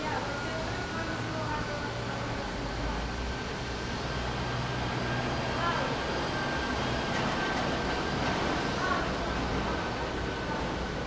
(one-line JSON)
{"title": "Helicopter vs. Frank Gehry, Seattle, WA, USA - Helicopter/EMP Museum", "date": "2013-08-12 15:37:00", "description": "Recorded within the semi-cavernous entrance to the EMP Museum. Neat things happening as the sound of a passing helicopter filled the weird space.\nSony PCM-D50", "latitude": "47.62", "longitude": "-122.35", "altitude": "43", "timezone": "America/Los_Angeles"}